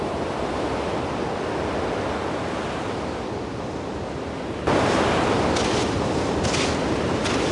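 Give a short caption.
Waves washing on a shore, a steady surf hiss.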